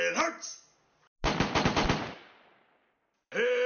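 Burst of machine-gun fire, about ten rapid shots in under a second, with an echo that fades away.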